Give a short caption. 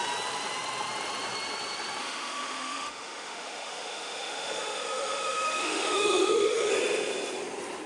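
Drill motor of a homemade electric skateboard whining as it drives the wheel.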